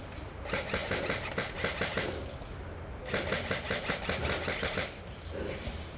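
Airsoft gunfire: two quick strings of sharp shots, about six a second, about nine or ten shots each, with a pause of about a second between them.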